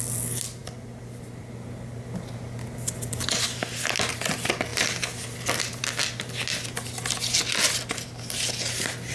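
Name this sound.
packaging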